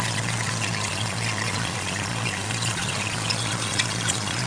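Aquarium filter water trickling and splashing steadily into the tank, over a steady low hum.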